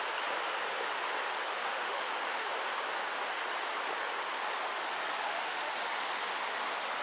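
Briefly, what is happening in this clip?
River water running over rocks in shallow rapids, a steady, even rush.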